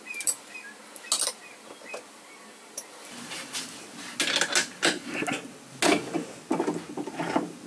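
Light metallic clicks and knocks from hands working a three-jaw chuck on a small mill's dividing head, tightening and locking it in place. A few scattered clicks at first, then busier clicking and knocking from about halfway.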